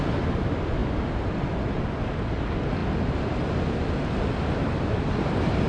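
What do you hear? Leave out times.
Ocean surf on a sandy beach: a continuous rush of breaking and washing waves that slowly swells and eases, with no single sharp crash standing out.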